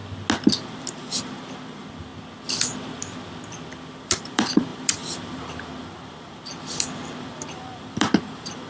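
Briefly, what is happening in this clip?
Computer mouse and keyboard clicking: scattered sharp clicks at irregular intervals, several in quick pairs, over a faint steady hum.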